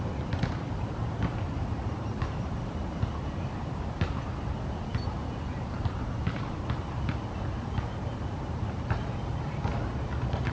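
A pair of ospreys calling: short, sharp, high-pitched chirps come irregularly, one or two at a time, over a steady low rumble.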